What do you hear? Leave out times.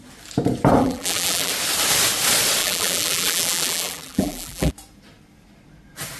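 Dishes and kitchenware clinking and knocking together as they are handled, in a run of separate knocks and ringing clinks.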